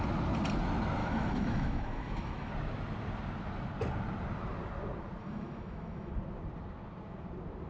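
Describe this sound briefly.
Wind rumble and rolling noise from riding an e-bike, picked up by a bike-mounted action camera.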